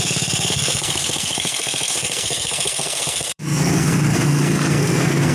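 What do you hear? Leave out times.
Motorcycle-with-sidecar tricycle engine running as the loaded tricycle pulls away and rides along a road.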